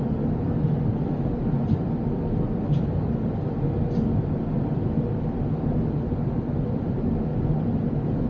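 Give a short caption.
Steady cabin drone of a jet airliner in cruise: a constant low rush of turbofan engine and airflow noise with a faint underlying hum, unchanging throughout.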